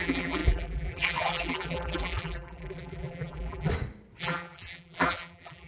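Tap water running and splashing over napa cabbage leaves in a plastic colander in a stainless steel sink, a steady rush that stops about three and a half seconds in. A few sharp knocks follow.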